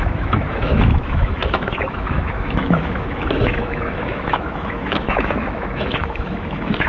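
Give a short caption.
Kayak being paddled: paddle blades dipping and splashing, with water rushing along the hull and irregular drips and splashes throughout.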